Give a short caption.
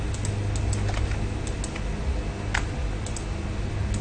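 Irregular, scattered clicks of a computer mouse and keyboard keys being pressed, over a steady low hum.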